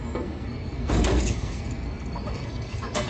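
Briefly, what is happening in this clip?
A tape measure knocking against the side wall of an enclosed cargo trailer as it is shifted to a new spot.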